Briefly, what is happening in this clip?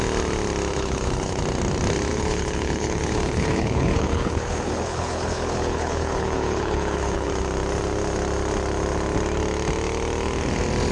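Predator single-cylinder four-stroke engine on a go-kart, heard onboard while driving, its pitch rising and falling again and again as the kart speeds up and slows for the turns.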